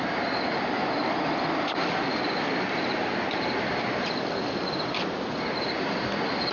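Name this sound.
cricket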